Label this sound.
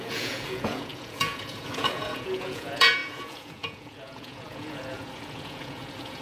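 stirring pot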